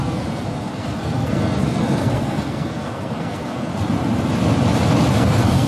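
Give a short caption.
Dam spillway water pouring through open gates into the churning river below, a steady heavy rush of water. Gusts of wind on the microphone add louder hissing surges.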